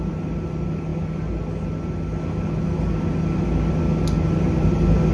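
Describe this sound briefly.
Steady low hum and rumble of an electric train.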